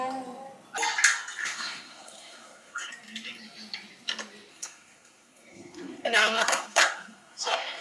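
A woman's muffled, wordless hum and giggle, then light clicks and taps, with another short hummed vocal sound near the end.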